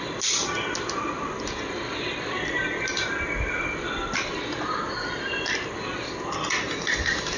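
Plastic clicks and handling noise as an action camera's clear waterproof housing is unlatched and opened: one sharp click about half a second in, then scattered lighter clicks, with a flurry of small clicks and rustling near the end.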